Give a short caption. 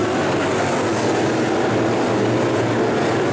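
A field of dirt late model race cars with GM 602 crate small-block V8 engines running laps together: a steady, continuous blend of many engines at throttle.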